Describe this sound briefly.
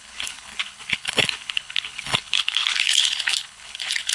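Paper burger wrapper crinkling and rustling in several irregular bursts as a burger is handled, with chewing in between.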